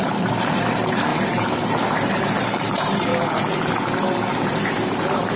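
Spicy dry fish and potato gravy bubbling steadily at a boil in a pan on a gas stove, with a single sharp click about two and a half seconds in.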